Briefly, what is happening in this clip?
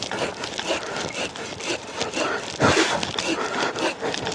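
Silky Big Boy Outback folding saw cutting into a thick, well-seasoned downed alder log with quick, steady back-and-forth strokes.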